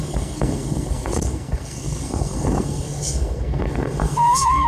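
Motor vehicle running steadily with road noise, broken by several sharp knocks and a few short hisses. About four seconds in, a loud wavering, whistle-like high tone begins.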